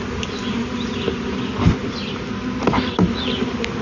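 Honeybees buzzing around a nuc box, a faint steady hum, with three short clicks from the plastic nuc box being handled, about two, three and three and a quarter seconds in, the last the loudest.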